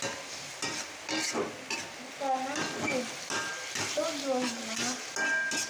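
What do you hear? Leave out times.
Chilli spice paste sizzling in hot oil in a steel wok while a metal spatula stirs it. The spatula clacks and scrapes against the wok.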